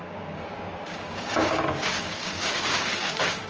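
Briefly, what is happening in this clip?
Paper towels rustling and crinkling as they are pulled from a wall cabinet and handled.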